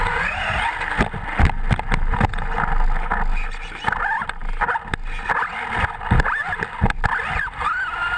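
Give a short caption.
Traxxas Slash 4x4 RC truck's electric motor and drivetrain, recorded on board, whining up and down in pitch with the throttle. Many sharp knocks and rattles from bumps and landings on the dirt run through it. The truck runs on a 6-cell NiMH pack.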